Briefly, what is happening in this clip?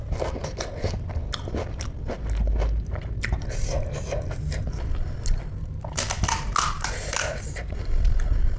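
Close-miked crunching and chewing of pani puri.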